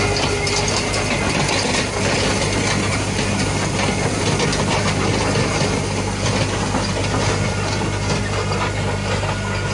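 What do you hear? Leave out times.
Tractor engine running steadily while it pulls an Enorossi CR850 wheel rake through cut hay, growing louder as it approaches.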